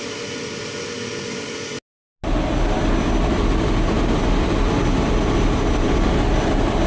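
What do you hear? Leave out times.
Steady drone of ship's engine-room machinery, a constant hum with several held tones.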